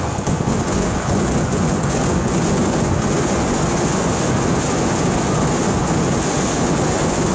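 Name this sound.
fireworks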